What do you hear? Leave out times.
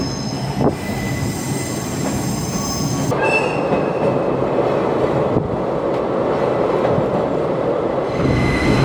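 A diesel railcar running along the line.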